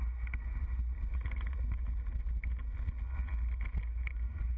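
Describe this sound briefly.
A mountain bike, a Trek Superfly 29er, clattering and rattling as it rolls over a rocky dirt trail, with frequent small knocks. Over it all is a heavy, steady low rumble of wind buffeting the action camera's microphone.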